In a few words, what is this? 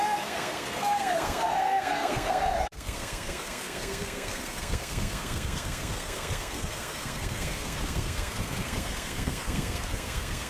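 rain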